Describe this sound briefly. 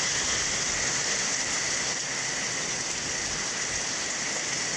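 Heavy rain pouring down steadily from a thunderstorm: an even, unbroken hiss of rain on the ground and foliage.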